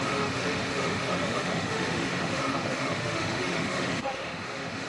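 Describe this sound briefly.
Voices calling out over a steady, loud droning hum.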